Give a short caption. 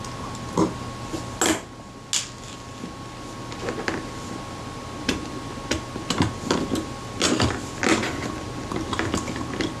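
Irregular small metal clicks and taps of a hand tool and the metal parts of a Braun Paxette camera being handled while its accessory shoe and top plate are worked loose.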